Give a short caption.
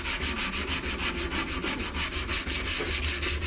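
Steel knife blade being hand-sanded with an abrasive in fast back-and-forth strokes, a steady rapid rubbing.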